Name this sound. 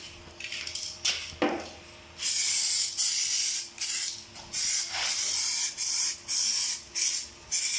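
spray can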